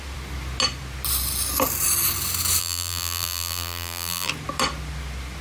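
USB electric arc lighter lighting candle wicks: a high-pitched hissing buzz from its arc for about three seconds, with sharp clicks about a half, one and a half and four and a half seconds in.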